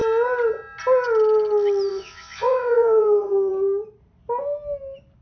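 A dog howling: several long, wavering howls in a row, each sagging in pitch as it ends, then one short howl.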